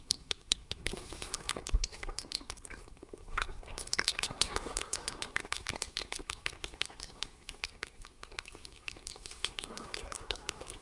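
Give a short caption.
Close-miked mouth and tongue sounds for ASMR.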